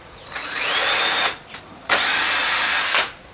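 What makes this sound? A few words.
cordless drill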